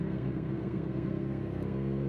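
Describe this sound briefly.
2017 Triumph Street Triple 765 RS's three-cylinder engine through a Scorpion Serket Taper carbon exhaust.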